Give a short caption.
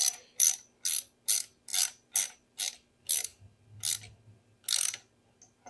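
Ratchet wrench turning a hose clamp on a coolant hose.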